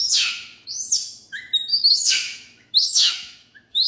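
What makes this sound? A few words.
monkey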